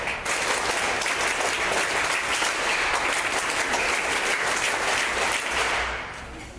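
A large group applauding: dense, steady clapping from many hands, which dies away quickly near the end.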